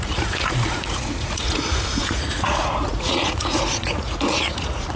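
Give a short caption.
People eating braised spicy monkfish and bean sprouts, with irregular slurping and chewing and a few sharp clicks of chopsticks against bowls.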